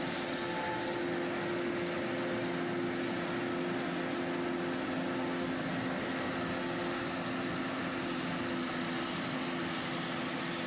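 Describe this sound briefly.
Claas Jaguar 880 self-propelled forage harvester running, a loud steady machine din with a constant hum.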